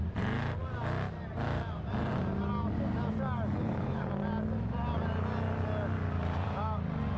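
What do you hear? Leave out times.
Off-road rig engines revving hard under load in a tug of war, their pitch rising and falling as the tires spin in deep sand.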